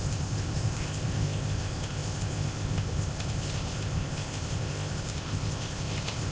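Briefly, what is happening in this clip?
Commercial gas grill running, with meat skewers sizzling over the flames and a steady low hum underneath.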